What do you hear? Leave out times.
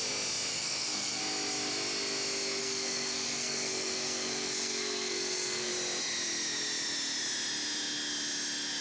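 Chevrolet Camaro SS V8 running at high revs on a chassis dynamometer.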